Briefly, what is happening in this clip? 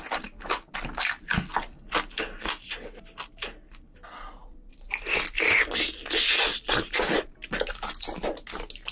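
Close-miked chewing of spicy braised seafood and rice: a dense, uneven run of crunches and wet mouth smacks.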